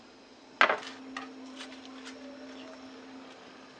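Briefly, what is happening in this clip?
Metal tongs clicking against a frying pan as pieces of grilled eel are laid in.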